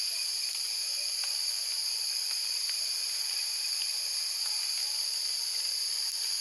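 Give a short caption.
Steady, high-pitched drone of forest insects, several pitches held together.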